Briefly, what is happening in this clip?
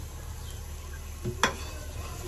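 A few light clicks and taps of sliced raw onions shifting against the bottom and sides of a dry aluminium pot.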